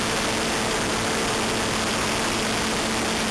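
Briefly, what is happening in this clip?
Electric motor and propeller of a Multiplex Cularis model motor glider, picked up by its onboard camera. It runs at one steady pitch under heavy wind rush on the microphone.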